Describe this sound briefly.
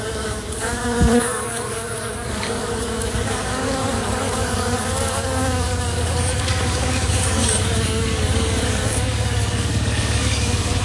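Several honeybees buzzing as they forage on blossoms, their wingbeat hums wavering in pitch as they come and go.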